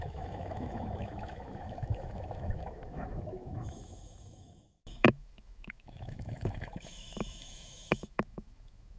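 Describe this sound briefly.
Muffled underwater noise picked up by a dive camera in a lake.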